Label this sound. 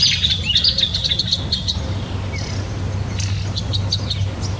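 songbird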